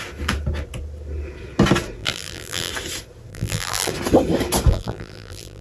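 Sheets of 12 by 12 scrapbook paper rustling as they are flipped through by hand, with a few sharper paper slaps about one and a half seconds in and again around four to four and a half seconds in.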